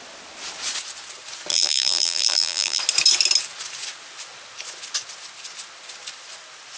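Small metal parts and tools being handled, clicking and clinking: scattered light ticks, then a burst of rapid, bright clattering with some ringing from about one and a half to three and a half seconds in, thinning back to occasional ticks.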